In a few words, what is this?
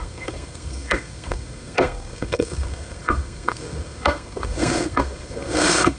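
toy figure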